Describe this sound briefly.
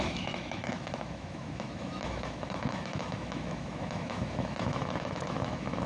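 Aerial fireworks shells bursting in rapid volleys of sharp bangs.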